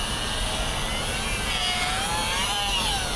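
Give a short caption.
Handheld rotary tool with a grinding-stone bit running at high speed, grinding out the inner bore of a rubber fuel-injector seal. Its whine wavers up and down in pitch as the bit presses into the rubber and eases off.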